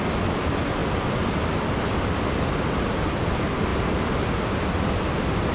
Sound effects > Natural elements and explosions
Dam recording - 250607 06h49 Albi Pont du 22 aout 1944
Subject : Recording the Dam in Albi from the big bridge "Pont du 22 aout 1944" Date YMD : 2025 06 07 (Saturday). Early morning. Time = 06h49 ish Location : Albi 81000 Tarn Occitanie France. Hardware : Tascam FR-AV2, Rode NT5 with WS8 windshield. Had a pouch with the recorder, cables up my sleeve and mic in hand. Weather : Grey sky. Little to no wind, comfy temperature. Processing : Trimmed in Audacity. Other edits like filter, denoise etc… In the sound’s metadata. Notes : An early morning sound exploration trip. I heard a traffic light button a few days earlier and wanted to record it at a calmer time.
Outdoor, hand-held, Mono, white-noise, Tascam, WS8, City, Occitanie, Early-morning, urbain, NT5, Wind-cover, France, 2025, morning, FR-AV2, Rode, dam, Albi, Saturday, water, Early, Tarn, noise, Single-mic-mono, 81000, handheld